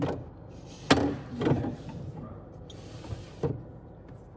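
Wine-fridge rack shelves sliding on their rails and a glass champagne bottle being set into a rack: a handful of knocks and clunks, the loudest about a second in.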